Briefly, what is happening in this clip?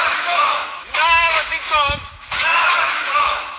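A crowd of protesters chanting slogans in Russian in unison, loud shouted voices coming in repeated short bursts.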